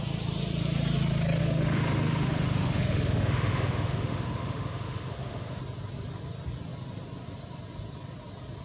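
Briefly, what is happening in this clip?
A motor vehicle passing by.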